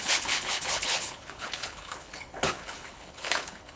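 Rapid scratchy rubbing that stops about a second in, followed by a few separate soft clicks.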